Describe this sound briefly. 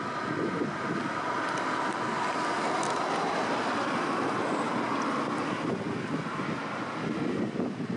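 Wind buffeting the microphone over the steady distant hum of a destroyer and its escorting tug under way.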